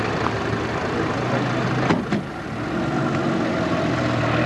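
SsangYong Musso 602D's Mercedes-Benz five-cylinder diesel engine running as the 4x4 drives slowly past. Two sharp clicks come a little over two seconds in.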